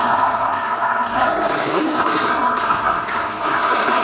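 A group of people's voices holding long notes at several different pitches at once, each note sustained for a second or more before stepping to another. Irregular thuds and taps sound throughout.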